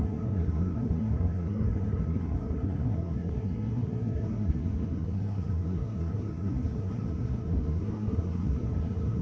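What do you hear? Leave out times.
Steady cabin noise of an Airbus A350 in flight, heard from a window seat over the wing: a loud, even low roar of its Rolls-Royce Trent XWB engines and rushing air.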